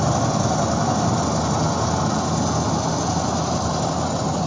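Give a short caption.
Kartar 4000 combine harvester running while it cuts wheat.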